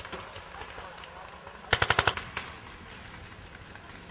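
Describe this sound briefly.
Paintball markers firing in faint, rapid volleys.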